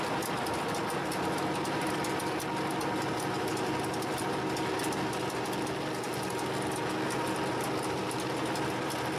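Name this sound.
car engine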